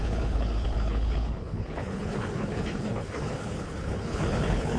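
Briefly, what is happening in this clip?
Manitou Terex backhoe loader's diesel engine running under load as its front bucket pushes and levels soil, the engine sound rising and falling with the work.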